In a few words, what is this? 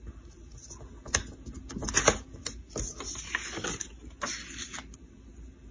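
paper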